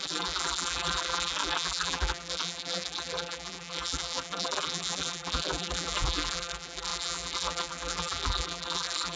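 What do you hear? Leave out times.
Cardboard webcam box being handled and pried open: irregular crackles, scrapes and clicks of cardboard flaps and the plastic packaging inside.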